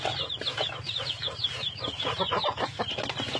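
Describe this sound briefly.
A brood of young chicks peeping continuously and noisily, many short, high, falling cheeps overlapping, as they feed excitedly on black soldier fly larvae. Scattered light taps and rustles come from pecking in the straw.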